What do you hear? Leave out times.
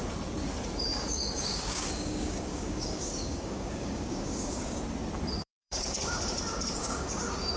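Pale thrush calling: scattered short, harsh call notes among high thin notes, over a steady outdoor background.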